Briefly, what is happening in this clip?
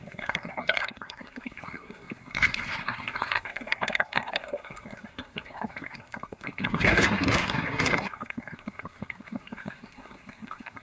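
Underwater sound picked up by a diving camera: a steady wash of water noise against the housing, with scattered fine clicks and crackles and a few louder surges of rushing water as the diver moves.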